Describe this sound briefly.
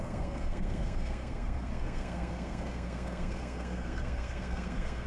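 Bobcat S740 skid-steer loader's diesel engine running under load as the machine drives and turns, its pitch rising and falling with the throttle.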